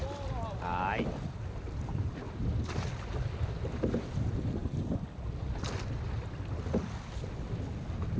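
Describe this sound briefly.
Llaut being rowed: wind buffeting the boat-mounted microphone over water rushing along the hull.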